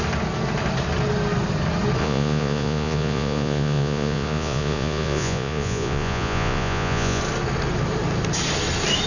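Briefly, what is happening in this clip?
Modulo M108d diesel midibus heard from inside the passenger cabin while driving: steady engine and road rumble, with the engine note rising and falling under acceleration.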